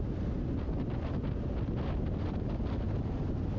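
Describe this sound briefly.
Steady wind rushing over the microphone of a motorcycle riding at road speed, with the bike's running noise underneath and brief sharper buffets here and there.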